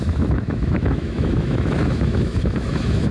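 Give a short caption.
Wind rushing over the microphone of a motorcycle riding at speed, a steady loud rumble with engine and road noise underneath.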